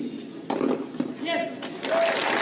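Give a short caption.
Tennis rally on a clay court.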